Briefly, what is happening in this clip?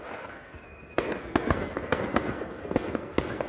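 Many aerial fireworks going off at once: dense, rapid bangs and crackling.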